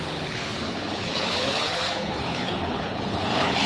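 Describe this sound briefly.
Demolition derby cars' engines running and revving hard together, with repeated rising revs as the cars push and ram in the arena.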